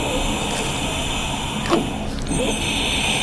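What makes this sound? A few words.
breathing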